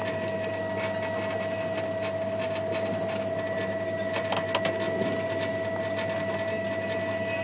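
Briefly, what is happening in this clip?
Eurostar train running, heard inside the carriage: a steady low hum with a thin whine that climbs slightly in pitch.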